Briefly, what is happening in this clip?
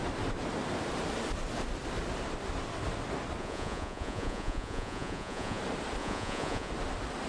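A party fishing boat's diesel engines drone with a steady low hum over rushing water and waves.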